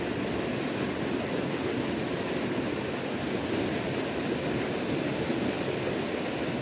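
Shallow, rocky river rushing steadily over stones, an even, unbroken noise of flowing water.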